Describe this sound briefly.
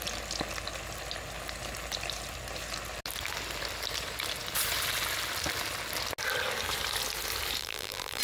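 Battered chicken liver and gizzard pakoras deep-frying in hot oil in a kadai: a steady, crackling sizzle.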